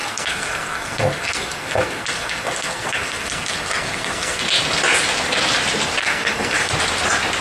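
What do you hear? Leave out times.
Wheels of a PVC boat dolly rolling over wet pavement, a light, irregular crackling patter.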